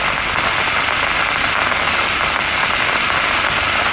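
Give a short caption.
Steady hiss with faint, irregular clicks scattered through it, like static.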